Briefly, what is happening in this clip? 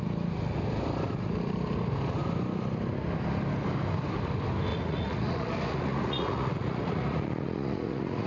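Steady traffic noise heard from a moving bicycle: motorcycles and cars running close alongside in city traffic, mixed with wind buffeting the microphone.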